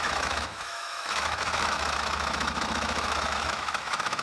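Cordless drill boring through a timber joist with a 1¼-inch flat wood bit. It runs, drops off briefly about half a second in, then runs on steadily.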